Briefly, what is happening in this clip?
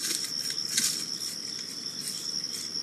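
Night insect chorus.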